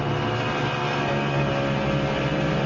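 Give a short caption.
1967 Ski-Doo Olympic snowmobile's single-cylinder two-stroke engine running loud under throttle while the sled is ridden over snow.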